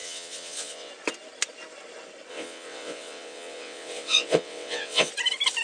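Plastic packaging and a small bag of hardware being crinkled and rustled as they are handled, with a few sharp clicks and two dull knocks near the middle.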